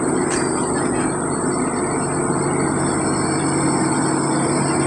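Diesel engines of tandem asphalt road rollers running steadily as they roll across fresh asphalt toward the listener.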